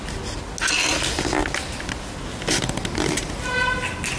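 Small plastic toy kitchen pieces being handled: light clicks, taps and rustling as they are picked up and knocked together, with a short high squeak about four seconds in.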